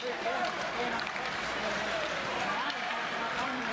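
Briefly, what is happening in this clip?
Several people talking at once in the stands of an ice rink, with a few sharp clacks of sticks and puck now and then.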